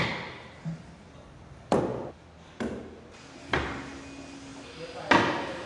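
Six uneven, hard blows struck on wood by a hand tool, each ringing briefly; the first and last are the loudest.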